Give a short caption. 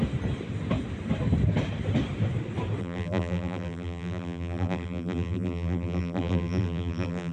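Passenger train running along the rails, heard from an open carriage door: a steady rumble and clatter of wheels and carriages.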